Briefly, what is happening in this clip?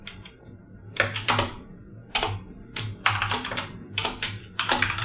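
Computer keyboard typing in short, irregular bursts of keystrokes separated by brief pauses.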